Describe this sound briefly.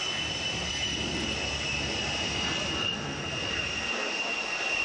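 S-3B Viking's twin TF34 turbofan engines at takeoff power during the takeoff roll and lift-off. A loud, steady jet whine whose two high tones slowly fall in pitch over a roar.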